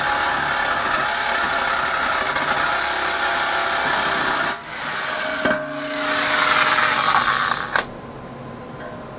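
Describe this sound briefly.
Electric jigsaw cutting into a lawn tractor's sheet-metal dash panel.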